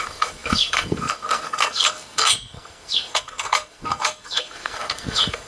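Ratchet mechanism of a Bollard ratcheting friction brake being worked by hand, its pawl clicking over the ratchet in a run of sharp, irregular metal clicks.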